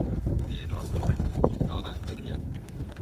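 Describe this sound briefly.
Wind buffeting the microphone over water sloshing against the side of a boat, with faint voices now and then.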